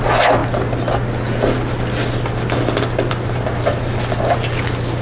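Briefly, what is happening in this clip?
Light rustling and crinkling of ribbon strips being folded and handled.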